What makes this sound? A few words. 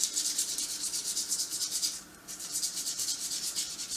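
sandpaper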